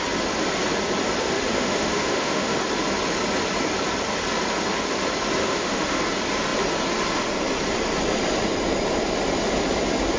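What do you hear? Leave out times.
Gas blowlamp flame burning steadily against a wet copper pipe joint, a steady rushing hiss. The heat is being put where the water seeps in, to steam it out so the joint will take solder.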